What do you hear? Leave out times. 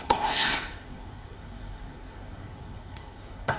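A ladle scraping and clinking against the inside of a metal pressure-cooker pot as chicken adobo is stirred.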